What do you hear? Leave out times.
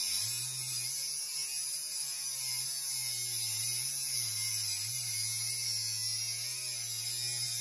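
Cordless rotary tool with a cut-off disc slowly cutting through an M4 threaded bar: a steady motor whine whose pitch dips and recovers as the disc bites, under a harsh high grinding hiss.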